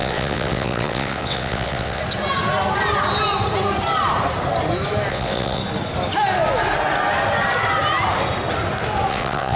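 Live basketball game sound in a large hall: the ball bouncing, and sneakers squeaking sharply on the court as players cut and run, over steady crowd chatter. The squeaks cluster about two and a half seconds in and again near the end, when it gets louder.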